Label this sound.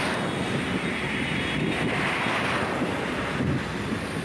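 vehicle horn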